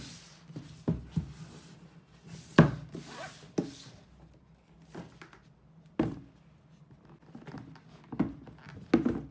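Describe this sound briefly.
A cardboard shoe box and sneakers being handled: irregular rustling and scraping with several soft knocks.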